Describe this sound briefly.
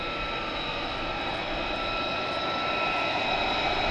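F-35A Lightning II's single Pratt & Whitney F135 turbofan at taxi power: a steady high whine over a rushing roar, growing louder as the jet comes closer.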